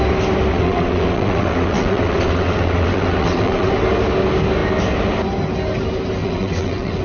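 Steady mechanical rumble with a low hum from a Ferris wheel's drive machinery running as the wheel turns.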